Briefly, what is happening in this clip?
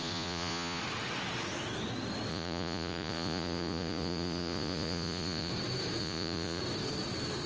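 Modified-class pulling tractor running at full power through a pull.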